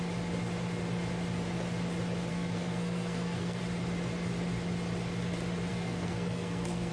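Steady low mechanical hum, like a fan running, with a few faint small clicks.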